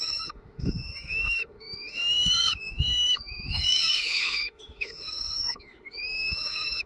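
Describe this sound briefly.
Peregrine falcon chicks giving high begging calls over and over, one call straight after another, while being fed prey, with a few dull thumps from the feeding.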